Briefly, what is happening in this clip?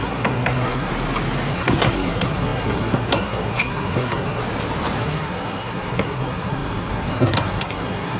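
Repeated blows struck against a Mercedes-Benz S63 sedan's door panels and already shattered windows: about a dozen sharp knocks at irregular intervals.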